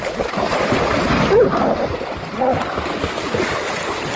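Muddy water splashing and churning as catch dogs and a hog struggle in it, with two brief cries over the splashing.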